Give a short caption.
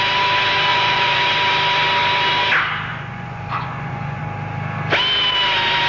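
Power drill boring holes into a broken metal casting along its crack.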